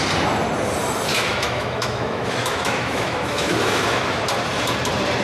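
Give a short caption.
Truck assembly-line noise: a steady machinery din and hiss with scattered metallic clanks and clicks from work on the chassis frames.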